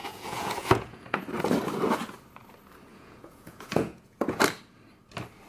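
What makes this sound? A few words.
paper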